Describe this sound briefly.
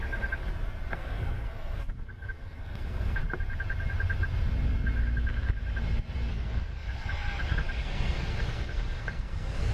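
Boeing 737-800's CFM56 jet engines at takeoff thrust on the runway: a steady low rumble that grows stronger as the airliner accelerates closer. A high chirping repeats in short bursts over it.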